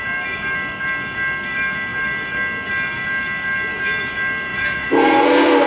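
Grade-crossing warning bell ringing steadily at about two strokes a second. About five seconds in, the approaching Soo Line steam locomotive's whistle gives one short blast of about a second, the loudest sound here.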